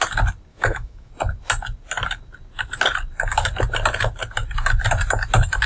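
Typing on a computer keyboard: irregular key clicks, a few at a time at first, then a quick continuous run in the second half as an email address is typed out.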